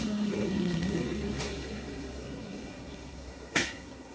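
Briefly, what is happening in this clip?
Pet cats meowing in short, pitch-bending calls, excited by a lizard they are watching.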